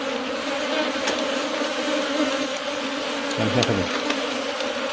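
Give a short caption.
A colony of honeybees clustered on a branch, buzzing in a faint, steady hum.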